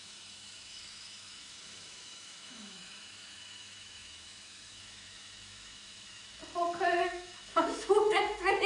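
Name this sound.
epilator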